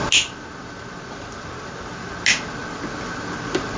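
Two sharp plastic clicks about two seconds apart, with a fainter click near the end, as the left and right halves of a plastic scale-model engine block are pressed together.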